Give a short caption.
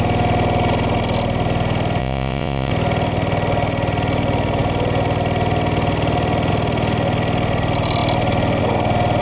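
Small go-kart engine idling steadily, close up, while the kart stands still.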